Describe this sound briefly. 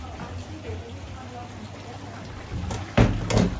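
Steady trickle of running water in a crayfish pond.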